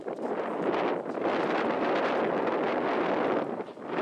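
Wind gusting across the camera microphone: a loud, steady rushing noise that eases near the end.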